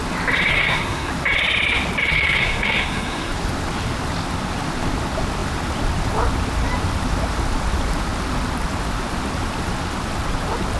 the river has hardly any water in summer. You can hear a distant waterfall, flies and one (or several?) frogs. recorded with Roland R-05